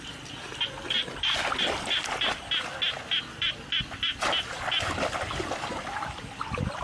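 A frog calling from the flooded paddy: a run of about a dozen short, high notes, roughly three a second, starting about half a second in and stopping around four and a half seconds in.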